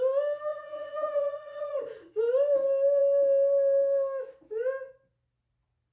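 A high voice holding two long, steady, wordless notes of about two seconds each, each scooping up slightly at the start, then a short third note that rises and breaks off about five seconds in.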